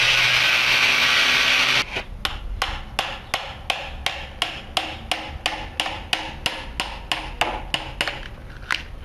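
An angle grinder's cutting disc runs in a hardwood railway sleeper and cuts off abruptly about one and a half seconds in. Then a hammer strikes a steel chisel driven into the wood in a steady run of sharp blows, about three a second, spacing out near the end.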